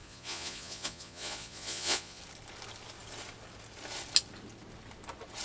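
Footsteps crunching through dry fallen leaves in uneven steps, with one sharp snap about four seconds in.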